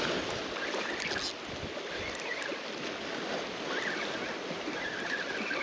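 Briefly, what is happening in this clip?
Small waves washing and lapping over a seawall edge.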